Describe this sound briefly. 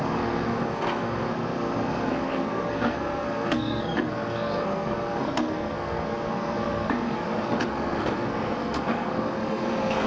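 Hydraulic scrap-metal baler running: a steady hum from its hydraulic pump unit.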